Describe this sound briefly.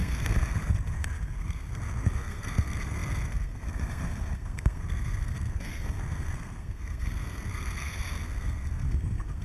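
Wind noise from the airflow over a paraglider pilot's camera microphone in flight: a steady low rush that swells and eases in uneven gusts.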